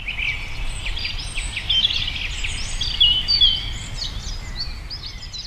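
Birds chirping and twittering, with many quick, high calls overlapping.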